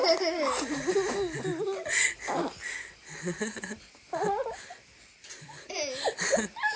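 A toddler laughing: one long peal of high, wavering laughter at the start, then shorter bursts of giggles.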